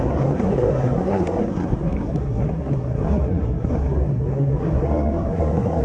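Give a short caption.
Folkrace (jokkis) race car's engine running hard under racing load, heard from a camera mounted on the car.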